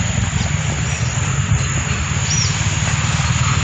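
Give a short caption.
Outdoor ambience: wind rumbling on the microphone of a handheld phone, with faint insect sound and a few short, high bird chirps.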